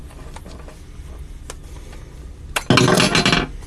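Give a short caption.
Metal beaters clattering out of a corded hand mixer as they are ejected: a few faint handling clicks.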